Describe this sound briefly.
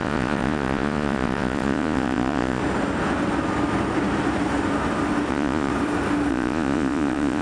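Caterpillar 385B excavator's diesel engine running steadily under load.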